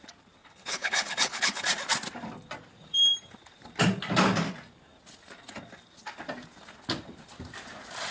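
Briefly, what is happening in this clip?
Butchering sounds from a hanging beef carcass: scattered knocks and scraping.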